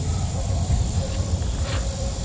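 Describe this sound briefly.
Insects chirring steadily in one even, high-pitched tone, over a constant low rumble on the microphone.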